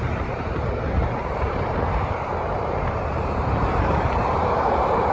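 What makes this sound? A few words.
train carriages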